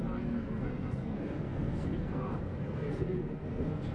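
Interior of a moving city bus: steady engine and road rumble, with indistinct voices.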